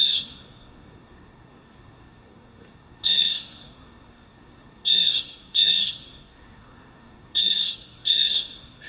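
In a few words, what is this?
blue jay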